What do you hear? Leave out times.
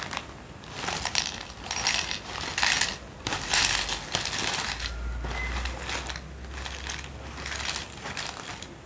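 Thin plastic snack packet crinkling in the hands as puffed kerupuk crackers are shaken out of it into a glass bowl, in a run of short, irregular rustles.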